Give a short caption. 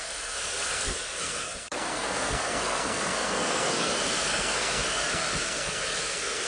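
High-pressure water jet from a pressure-washer lance rinsing a car's body panels: a steady hiss of spray.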